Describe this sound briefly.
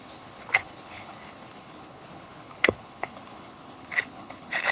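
A knife carving a piece of hard ash wood for a mallet: irregular short scraping cuts, sometimes in quick runs, as shavings come off.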